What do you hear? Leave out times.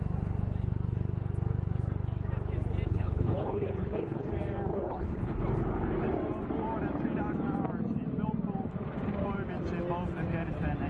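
AH-64 Apache attack helicopter's rotor and twin turbine engines during a display flight, heard under voices.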